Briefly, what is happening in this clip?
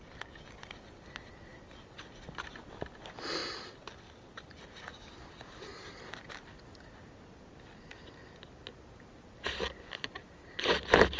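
Bow drill for friction fire-lighting: a wooden spindle spun by a cord bow, grinding in a charred hole in a wooden fireboard with rapid, even back-and-forth strokes.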